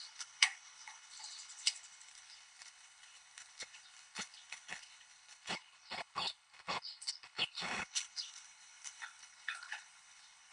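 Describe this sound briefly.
Metal spoon clinking and scraping against a glass bowl while stirring a thick paste.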